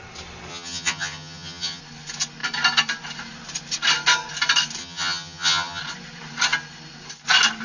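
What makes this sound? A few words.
clinking objects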